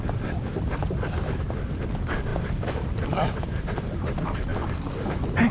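Wind buffeting an action camera's microphone in a steady low rumble, with quick footfalls on sand as the wearer moves through a Cape fur seal colony. A seal calls briefly about three seconds in, and a voice cuts in at the very end.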